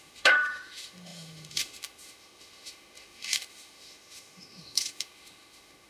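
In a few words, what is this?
sickle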